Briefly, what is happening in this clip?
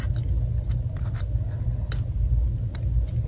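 Small, irregular clicks and ticks of metal tweezers picking at the front camera and sensor flex cable of an iPhone 8 Plus screen assembly, over a low steady hum.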